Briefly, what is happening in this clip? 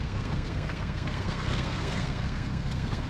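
Boat's outboard engine running steadily at trolling speed, with water washing past the hull and wake.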